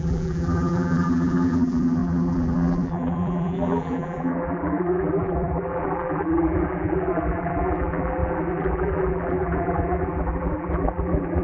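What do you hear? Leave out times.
Nissan 240SX's turbocharged 3.7-litre VQ V6 revving.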